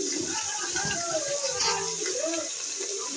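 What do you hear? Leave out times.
Stainless steel colander clinking as green chillies are handled in it: three short sharp taps.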